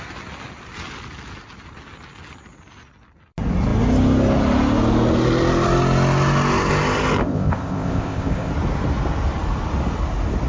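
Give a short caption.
A 2020 Corvette C8 driving along a road.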